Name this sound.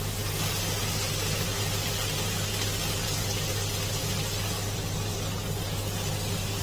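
frying pan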